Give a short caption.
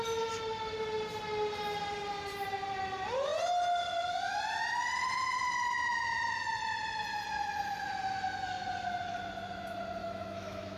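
A siren wailing off in the street. Its pitch sinks slowly.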